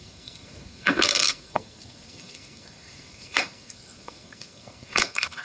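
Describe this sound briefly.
Small plastic toys clicking and clattering as they are handled and set down on a hard tabletop, in a few short bursts of clicks and scraping separated by quiet.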